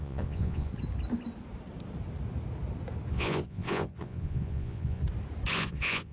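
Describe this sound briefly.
Cordless drill running in short bursts, driving the screws that mount a subwoofer into its wooden enclosure.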